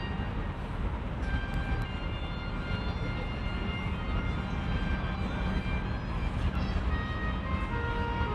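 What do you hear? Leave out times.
Outdoor city ambience: a steady low rumble, with short faint voices and calls scattered through it.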